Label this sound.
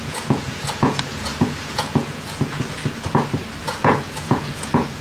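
knife chopping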